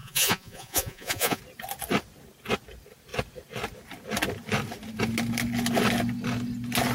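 Doritos tortilla chips crunching as they are bitten and chewed, a string of short sharp crunches. Near the end the plastic chip bag crinkles briefly, and a low steady hum sounds through the second half.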